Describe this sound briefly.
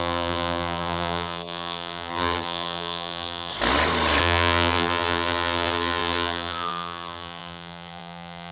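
Heavy off-road trial trucks' engines running and revving under load.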